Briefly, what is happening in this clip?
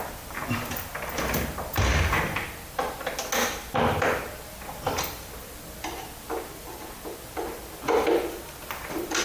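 A soft grass broom brushing dust off a fabric office chair in short, irregular strokes, with a few louder knocks and bumps against the chair.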